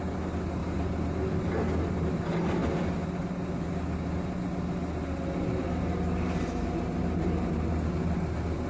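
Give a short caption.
Diesel engine of a Dynapac 250 single-drum road roller running steadily, heard through a car's windscreen.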